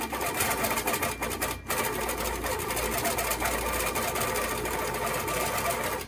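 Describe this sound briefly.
Handi Quilter Capri stationary longarm quilting machine stitching in stitch-regulated mode while the quilt is guided by hand, so stitches form only as the fabric moves.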